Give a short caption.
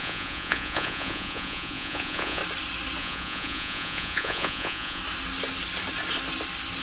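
Mutton pieces with onions and spices sizzling steadily as they fry in oil in a pressure cooker pot, a spatula stirring through them with a few light scrapes and clicks against the metal. This is the dry frying (bhuna) stage on high flame.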